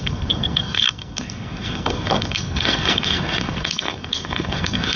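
Crinkling rustle of a nylon dry bag being rummaged through by hand, with scattered sharp clicks and crackles.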